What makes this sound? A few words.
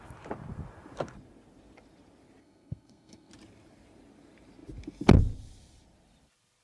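car door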